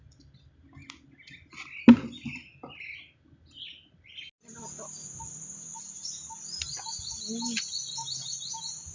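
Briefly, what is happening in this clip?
Small birds chirping in short calls.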